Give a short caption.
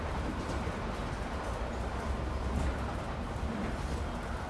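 Steady low rumble and rushing noise inside a Tri-Rail commuter train car as the train runs.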